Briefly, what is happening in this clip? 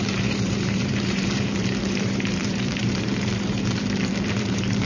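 Ginger and garlic paste sizzling in hot olive oil in a nonstick frying pan, stirred with a wooden spatula.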